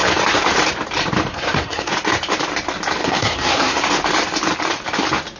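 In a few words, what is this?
packaging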